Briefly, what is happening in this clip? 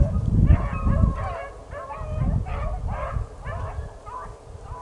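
A pack of rabbit hounds baying in quick, overlapping calls, the sign of dogs running a freshly jumped rabbit's track.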